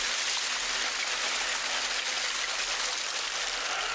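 Harvested oyster clusters pouring from a hoisted net bag onto a heap: a dense, steady clatter of shells tumbling and rattling down the pile.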